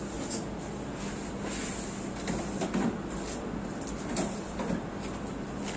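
A few soft knocks and clicks of objects being handled, the sharpest just before the end, over a steady background hum.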